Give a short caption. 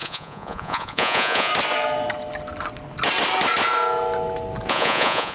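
9mm 2011 pistol fired in quick strings at steel targets, each shot answered by the clang of a hit plate, which keeps ringing.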